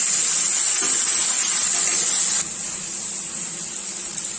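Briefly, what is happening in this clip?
Onions frying gently in oil in a metal kadai, with a few clinks of a steel spoon.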